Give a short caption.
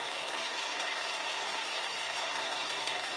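Metal lathe running steadily, its motor and gear train turning a connecting rod on the faceplate while the tool takes a power-fed facing cut on the big-end bearing.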